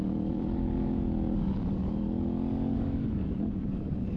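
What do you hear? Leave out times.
KTM 790 Adventure R's parallel-twin engine, breathing through an Arrow titanium slip-on exhaust, running at speed on a dirt road over a steady rush of wind noise.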